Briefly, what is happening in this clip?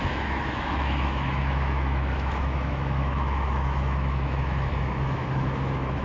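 Steady wind and rolling noise from an electric scooter riding over grass beside a road, with road traffic passing.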